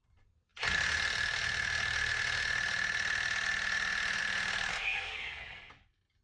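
Impact wrench hammering steadily for about four seconds on the retaining bolt of a Yamaha Wolverine X4's CVT primary (drive) clutch, spinning the bolt loose so the clutch can come off, then winding down.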